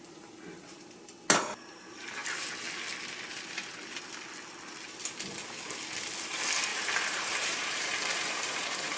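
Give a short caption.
Food sizzling as it fries in a pan, with light clicks and taps of cooking utensils.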